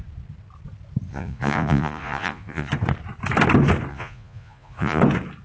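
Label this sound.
thumps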